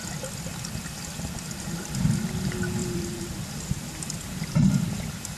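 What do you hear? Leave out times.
Underwater sea ambience: a steady low churning rumble of water.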